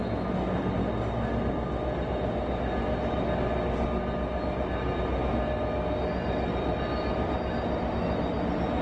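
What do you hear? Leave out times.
An NJ Transit commuter train led by a PL42AC diesel locomotive pulls into the station, growing louder as it nears.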